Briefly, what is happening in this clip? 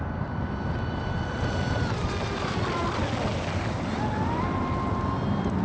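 Triton RC speedboat's motor whining at high speed.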